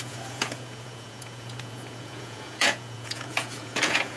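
A few sharp clicks and taps of paper and planner supplies being handled on a desk, the loudest a little under three seconds in and a small cluster near the end, over a steady low hum.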